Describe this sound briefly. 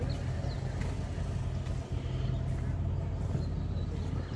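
A motor engine running steadily, a low even hum.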